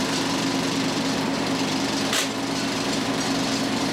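Film projector running: a steady mechanical hum with a low drone and hiss, and one brief tick about two and a half seconds in.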